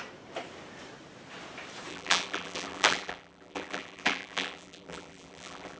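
Cybex Mios compact stroller being unfolded by hand: its frame joints and latches clicking and clacking in a run of sharp knocks, the loudest a little after two seconds and about three seconds in.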